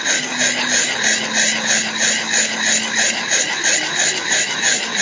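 A sharpening hone rubbed back and forth in quick, even strokes along the chisel-ground steel edge of an Emerson knife, working the edge near the tanto tip.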